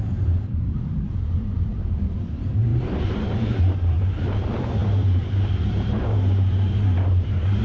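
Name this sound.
UTV engine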